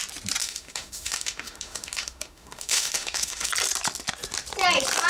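Foil wrapper of an Upper Deck hockey card pack crinkling and tearing as it is pulled open by hand, in quick irregular crackles.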